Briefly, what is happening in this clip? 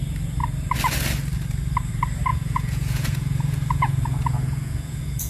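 Frogs calling at night.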